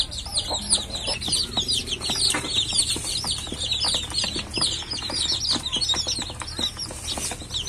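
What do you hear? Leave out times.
A flock of young chicks peeping without pause: a dense run of short, high, falling cheeps, with occasional sharp clicks.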